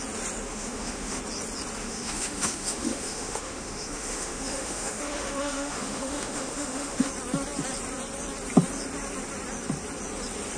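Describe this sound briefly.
Honeybees buzzing steadily from an open hive. A few sharp knocks of wooden hive parts being handled.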